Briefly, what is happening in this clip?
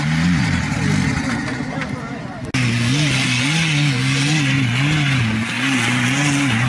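Off-road 4x4 engine revving hard and unevenly under heavy load, pitch rising and falling as the vehicle claws up a steep dirt climb with its wheels spinning on loose ground.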